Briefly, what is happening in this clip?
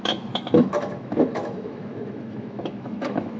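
Wiegand Alpine Coaster sled being hauled up the cable lift hill, rattling on its steel rails.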